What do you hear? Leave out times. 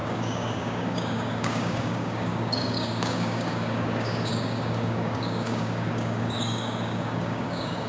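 Badminton play: sharp racket strikes on the shuttlecock and short sneaker squeaks on the court mats, scattered irregularly over a steady low hum.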